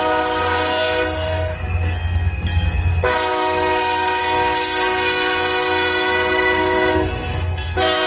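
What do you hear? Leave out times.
Diesel locomotive's multi-chime air horn sounding the grade-crossing signal: two long blasts, a short one and a long one, each a chord of several notes at once.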